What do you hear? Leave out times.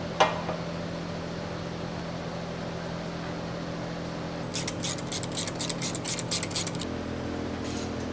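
Hand tools working on a truck's engine and exhaust during reassembly.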